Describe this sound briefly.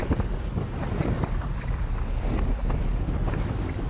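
Toyota FJ Cruiser driving through deep sand: a steady low rumble with wind buffeting the microphone and frequent small knocks and rattles.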